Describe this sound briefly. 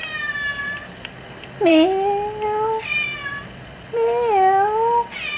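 Domestic cat meowing repeatedly to be let outside: about six long, drawn-out meows, some rising and falling in pitch.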